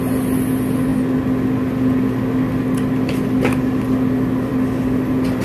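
Steady hum and whir of a running ceiling fan, with a couple of faint taps.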